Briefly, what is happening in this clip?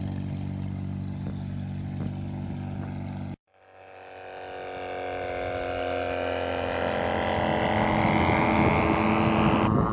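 Small engine of a powered hang glider running, heard in several spliced takes with abrupt cuts between them. In the last stretch its pitch rises steadily as it picks up revs.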